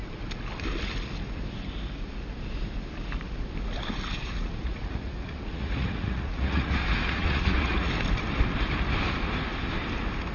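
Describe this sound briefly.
Wind buffeting the microphone and choppy water lapping against a plastic kayak hull.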